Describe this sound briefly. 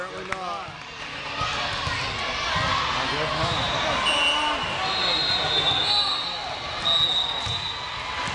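A volleyball being bounced and struck during play on a gym court, heard over steady spectator chatter in a large hall.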